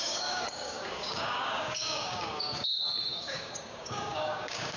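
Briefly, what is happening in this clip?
Referee's whistle in a basketball game.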